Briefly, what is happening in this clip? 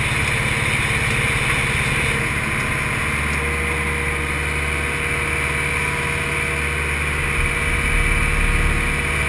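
Skid steer engine running steadily while its hydraulic auger attachment bores a hole for a bollard.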